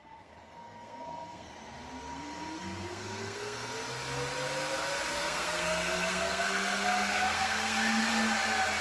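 CNC spindle motor run by a Siemens inverter, spinning up after a start command from Mach3 toward a set speed of 6000 RPM. Its whine climbs steadily in pitch and loudness over several seconds, peaks near the end and eases slightly, with a steady high tone and growing air noise alongside.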